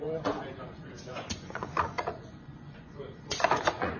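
Mechanical clicks and clacks from a small belt-conveyor sorting station as a metal part is carried along it: a few separate clicks, then a quick burst of rattling clanks near the end.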